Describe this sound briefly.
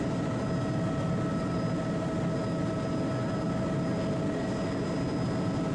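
Aircraft engine running steadily in flight, heard from inside the cabin.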